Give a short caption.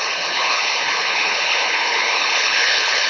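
Electric 1:10 RC touring cars racing on a carpet track: a steady high-pitched whine of motors and drivetrains with tyre hiss, swelling and fading a little as cars pass.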